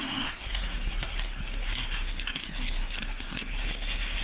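Enduro dirt bike engine running at a steady low speed as the bike rides a forest trail, with a low rumble underneath.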